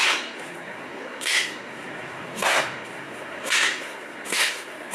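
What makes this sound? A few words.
hand slap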